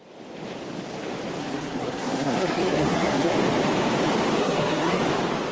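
Ocean surf washing ashore: a steady rushing wash that fades in from silence at the start, swells to its loudest in the middle and eases off a little near the end.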